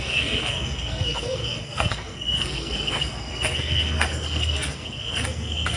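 Crickets chirping in a fast, pulsing trill that comes and goes in stretches, with a few faint clicks.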